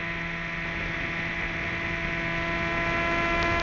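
Model aircraft's motor and propeller running at a steady pitch, picked up close by the onboard camera, slowly getting a little louder. A quick run of short crackles near the end.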